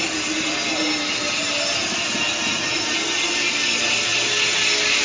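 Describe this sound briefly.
Koozer XM490 six-pawl rear hub freewheeling as the wheel spins: the pawls click over the ratchet ring so fast that they merge into a steady, high-pitched buzz.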